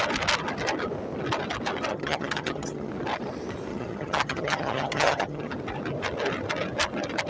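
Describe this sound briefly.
Wind buffeting the microphone over a moving vehicle's engine and road noise while riding at speed, a steady rushing with frequent crackles.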